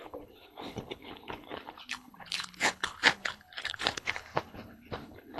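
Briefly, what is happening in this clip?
Close-up eating by mouth: chewing and crunching of rice with raw vegetables such as cucumber, lettuce and green chilli, a dense run of wet crunches and clicks. Now and then a louder, longer mouth sound as food is taken in.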